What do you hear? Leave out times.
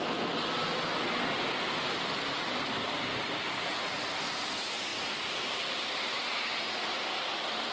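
Scania plow truck's blade pushing and throwing wet snow and slush, with tyres on the slushy road.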